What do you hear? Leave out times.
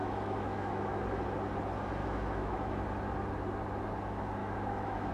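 Reef aquarium equipment running: a steady low hum with water-circulation hiss from the tank's pumps.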